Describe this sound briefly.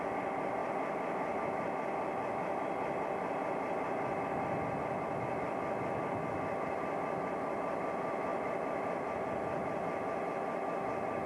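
Diesel locomotives idling, with a steady engine noise and several constant whining tones over it.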